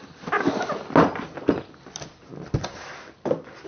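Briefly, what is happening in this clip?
Long cardboard box being handled and opened on a wooden workbench: scattered scrapes, taps and knocks of cardboard and its lid flap.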